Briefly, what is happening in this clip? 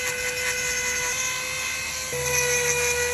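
Flexible-shaft rotary tool whining steadily as its small bit grinds detail into cedar, the pitch stepping slightly a few times as the bit takes load.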